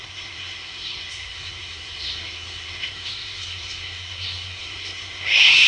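A bird calling over and over with a short falling chirp, about once a second, over a low steady hum. About five and a half seconds in comes a single louder, longer sound.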